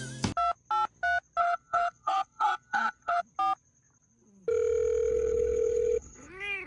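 Telephone keypad tones: about ten short two-note beeps, about three a second, as a number is dialled, followed after a short pause by a steady telephone tone lasting about a second and a half. A loud sound cuts off just after the start, and a short sound that rises and falls in pitch comes near the end.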